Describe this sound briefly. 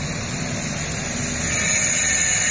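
Passenger train receding along the track with a steady low rumble.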